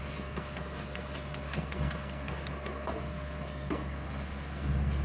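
Wooden spatula stirring and scraping minced meat around a metal pan, in repeated short strokes with a couple of sharper knocks, over a steady low mechanical hum that grows louder near the end.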